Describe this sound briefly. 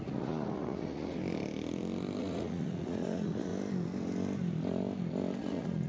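Motorcycle engine revving up and down over and over, its pitch rising and falling with each blip of the throttle.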